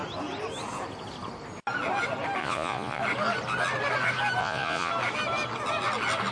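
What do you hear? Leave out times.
A flock of flamingos honking, many goose-like calls overlapping.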